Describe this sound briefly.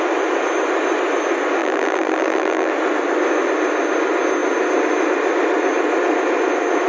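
Steady, even noise of a ship's engine-room machinery with the main engine stopped for overhaul, a thin steady high whine running over it.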